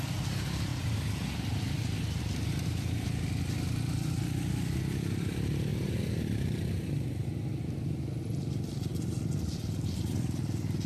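A 150 cc single-cylinder four-stroke trail motorcycle engine running, with a steady low, pulsing engine note.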